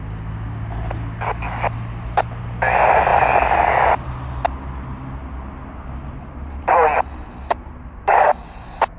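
A Yaesu FT-60 handheld's speaker gives FM receiver hiss on the ISS downlink, broken by four sharp clicks and several bursts of louder static. The longest burst lasts over a second, a little past two and a half seconds in. This is the sound of a weak satellite signal fading in and out.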